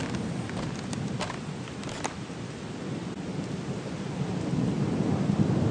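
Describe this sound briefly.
Steady rain with low rumbles of thunder.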